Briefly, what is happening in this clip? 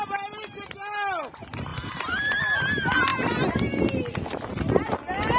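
Softball players shouting and cheering in high-pitched voices as they celebrate runs scored.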